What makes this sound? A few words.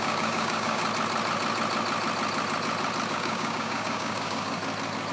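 diesel engine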